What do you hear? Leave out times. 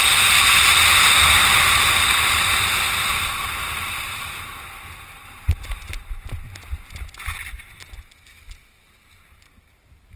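Rushing wind over a helmet-mounted camera's microphone during a skydive and canopy swoop.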